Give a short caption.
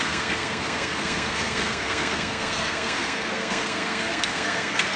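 Horizontal hydraulic baling press running: a loud, steady machine noise from its hydraulic power unit and compressing ram.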